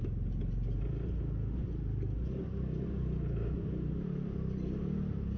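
Small go-kart engine running, its pitch rising and falling with the throttle as the kart moves.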